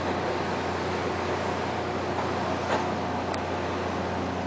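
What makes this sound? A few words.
boat engine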